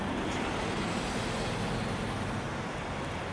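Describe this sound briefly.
Street traffic with buses and cars driving past: steady engine and tyre noise that swells several times as vehicles pass close by.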